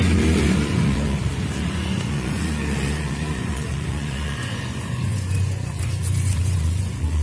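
Steady low rumble.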